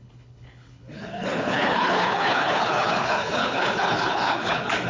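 A live audience laughing, starting about a second in and swelling to a loud, sustained laugh.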